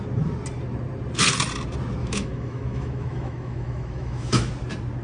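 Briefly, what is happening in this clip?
Quarters jingling and clattering in the plastic coin trays of a candy vending machine as the trays are worked loose and lifted out. The jingling comes in several bursts.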